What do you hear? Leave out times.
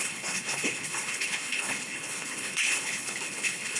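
Large hailstones falling with heavy rain, a steady hiss of rain under many scattered sharp clicks of stones hitting the ground and pavement.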